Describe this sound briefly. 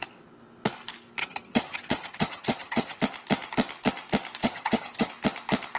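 CCM T2 paintball marker firing.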